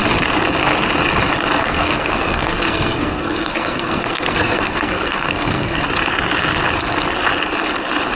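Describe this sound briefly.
Mountain bike rolling over a loose gravel trail: a steady crunch of tyres on gravel, with the bike's parts rattling in many small clicks and knocks over the bumps.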